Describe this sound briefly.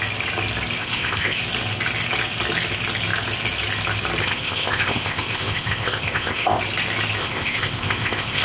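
Batter-coated Bombay duck (loitta fish) pieces frying in hot oil in a pan: a steady sizzle with small crackling pops.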